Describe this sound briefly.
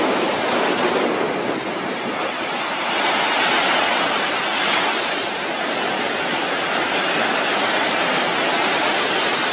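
Ocean surf breaking and washing up a sandy beach, swelling and fading in waves.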